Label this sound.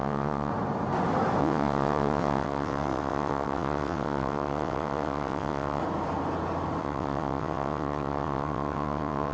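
boat engine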